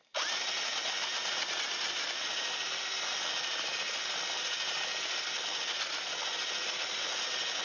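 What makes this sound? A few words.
power drill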